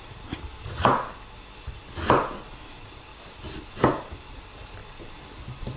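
Kitchen knife cutting through a pineapple onto a wooden cutting board: three clear knocks of the blade meeting the board, a little over a second apart, with lighter cuts between, as the fruit is sliced into wedges and the core trimmed out.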